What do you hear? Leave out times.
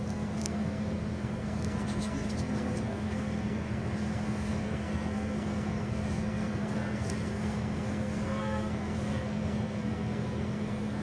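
Steady hum inside a double-decker city bus standing still with its engine idling, with a few faint clicks.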